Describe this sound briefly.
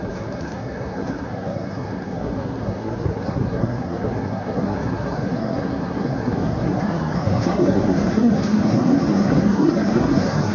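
A Lisbon Remodelado heritage tram running on street rails and passing close by.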